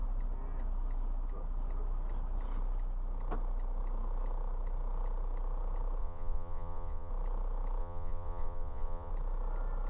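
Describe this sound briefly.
Steady street traffic noise with a low rumble.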